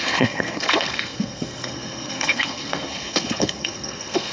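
A white bass splashing at the surface as it is reeled in, then scattered knocks and clicks as it is swung aboard and handled against the plastic kayak.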